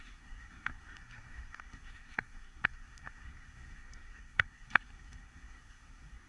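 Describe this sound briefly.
Fat bike riding over packed snow: a low steady rumble of the wide tyres on the trail, with sharp irregular clicks and rattles from the bike over bumps.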